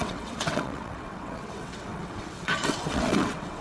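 Steel shovel scooping peat moss and tipping it into a plastic mixing tub of potting soil: a gritty scraping rustle with a few sharp knocks, the sharpest about two and a half seconds in.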